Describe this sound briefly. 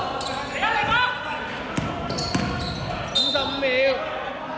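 Players' voices echoing in a large indoor sports hall, with a basketball bouncing on the court floor now and then.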